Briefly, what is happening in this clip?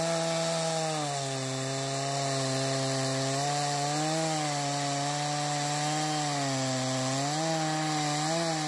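Stihl MS 231 two-stroke chainsaw ripping along the grain of a wooden beam.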